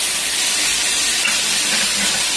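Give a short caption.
Bone-in beef mince being dropped and pressed by hand into a non-stick wok of raw onions, tomatoes and spices, giving scattered soft knocks and clicks.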